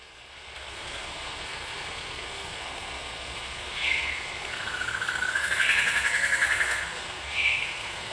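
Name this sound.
birds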